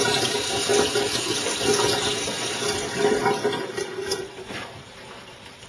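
Water leaking past a plug in a steel water pipe, running and splashing into a stainless-steel sink; the flow dies away about four to five seconds in.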